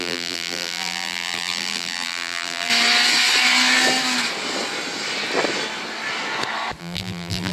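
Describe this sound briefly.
A rally car's engine revving hard as it passes at speed.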